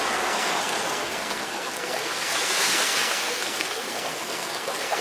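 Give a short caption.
Ocean surf breaking and washing in over a rocky boulder shore.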